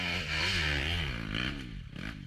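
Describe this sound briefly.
250 cc enduro motorcycle engines revving hard in surges under load on a steep dirt climb, with scattered knocks and clatter.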